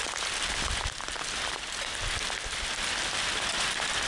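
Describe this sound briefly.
Hail and rain pelting down in a dense patter, full of sharp ticks of hailstones striking.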